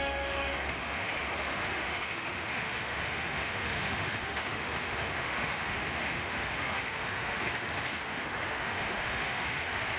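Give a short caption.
Coaches of a Rajdhani Express train rushing past at about 130 km/h: a loud, steady noise of wheels on rail with clickety-clack over the joints and a low rumble.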